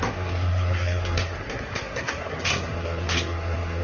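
Skateboard and hand tools being handled while a truck is bolted on: a few sharp clicks and taps over a steady low hum.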